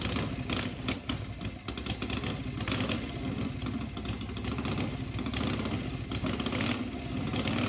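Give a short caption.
Harley-Davidson V-twin motorcycle engine running, with throttle blips.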